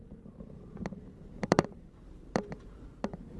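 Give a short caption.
Vehicle driving slowly over a rough dirt trail: a low engine hum with irregular sharp knocks and rattles as it goes over bumps.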